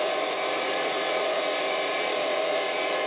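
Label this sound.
spindle moulder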